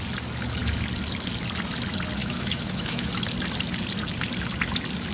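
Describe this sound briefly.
Water from a watering-can fountain spout falling in thin streams into a shallow clear party tray: a steady trickling splash with fine droplet patter. A low steady hum runs beneath it.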